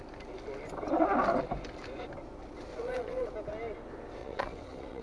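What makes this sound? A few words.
windshield wiper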